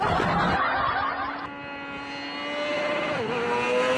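Wind and road noise rushing for about a second, then a motorcycle engine holding a steady high-pitched note that dips briefly and then slowly rises.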